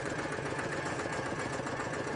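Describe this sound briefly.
Single-cylinder diesel engine of an e-taek, a walking-tractor farm cart, running steadily under way with an even, rapid chugging beat.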